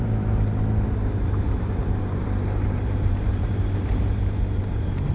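Motorcycle engine running at a steady speed while riding, with rushing wind and road noise.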